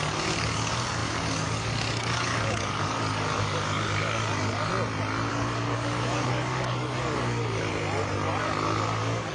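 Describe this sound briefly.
Quad (ATV) engine running hard under load, its pitch wavering up and down as the machine churns through deep mud.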